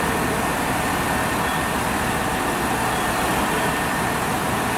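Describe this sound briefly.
KiHa 187 series diesel express railcar idling at a standstill: a steady engine drone.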